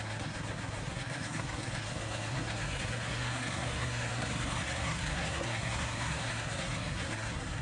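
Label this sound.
ATV engine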